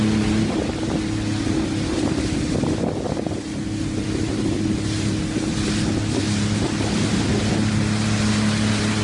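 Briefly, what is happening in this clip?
Jet ski engine running at speed, a steady drone over the hiss of spray and wind on the microphone.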